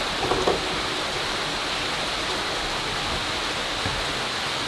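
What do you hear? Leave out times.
Steady rushing of a nearby waterfall. A few scattered knocks and short creaks from someone stepping through debris and old wooden boards.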